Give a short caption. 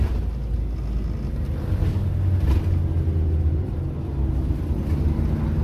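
Scania N230UD double-decker's five-cylinder diesel engine, heard from inside the bus while it drives. The engine note rises and falls repeatedly as the bus accelerates and the ZF automatic gearbox changes gear, with a few sharp knocks or rattles from the body.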